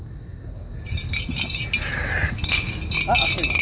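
Light metallic jingling and clinking, starting about a second in and continuing in quick shakes, like small metal pieces jostled by running.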